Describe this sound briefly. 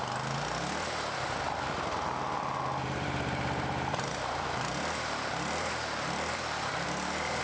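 Small single-cylinder four-stroke engine, built from Honda GX200 and Predator 212 parts, running continuously on its first runs on an engine stand, its pitch wavering a little.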